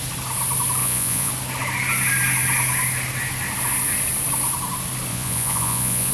Several kinds of birds sounded, Zoom H2n MS+XY
Sanxia District, New Taipei City, Taiwan, August 2017